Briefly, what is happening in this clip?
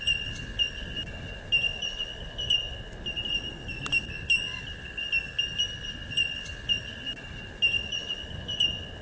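A steady, high-pitched insect trill, cricket-like.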